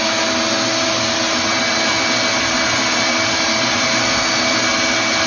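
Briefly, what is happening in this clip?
Bee vacuum running steadily while its hose nozzle is held against a cluster of honey bees, a constant motor hum with a steady whine.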